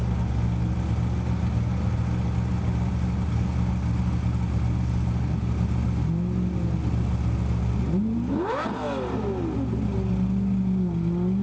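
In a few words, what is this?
car engine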